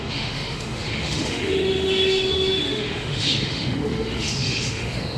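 Pigeons cooing low in an aviary, with higher bird chirps scattered throughout.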